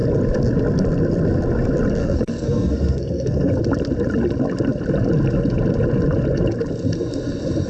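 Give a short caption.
Muffled underwater rumble and water noise picked up by a camera in a waterproof housing.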